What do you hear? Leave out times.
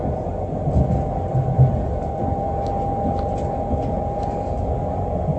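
Interior running noise of a Class 365 Networker Express electric multiple unit in motion.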